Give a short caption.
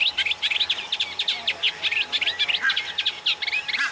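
Reed warbler singing.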